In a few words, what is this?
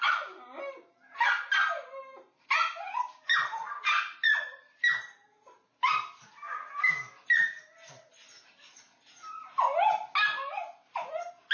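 dog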